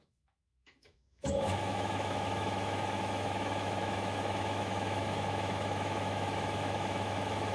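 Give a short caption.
A few light clicks.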